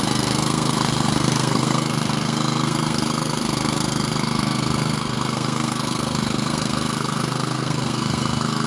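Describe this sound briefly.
VARI two-wheel walking tractor's engine running steadily as the machine is driven along, slowly fading as it moves away.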